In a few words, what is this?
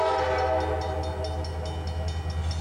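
train horn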